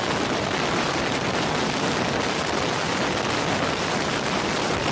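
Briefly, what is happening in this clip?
Steady rushing wind on the microphone of a motorcycle riding at road speed, a loud, even hiss with road and engine noise buried under it.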